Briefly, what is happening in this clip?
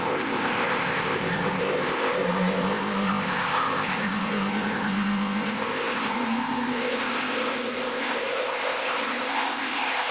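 Mazda RX-8's two-rotor rotary engine in a dyno pull on a rolling road.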